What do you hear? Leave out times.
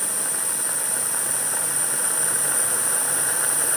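Aster Gauge 1 live steam model of a DR class 03 locomotive raising steam: a steady hiss grows louder as the boiler pressure climbs.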